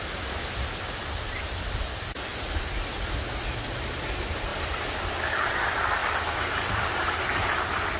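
Insects buzzing in a steady high tone, with a faint chirp repeating about once a second, over a low rumble. A rushing noise grows louder in the second half.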